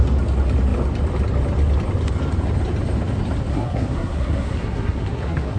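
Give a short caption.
Steady low rumble and hum of an airport moving walkway being ridden, with a haze of terminal background noise and a few faint clicks.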